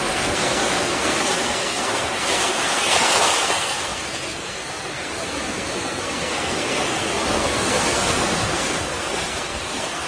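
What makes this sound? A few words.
ocean waves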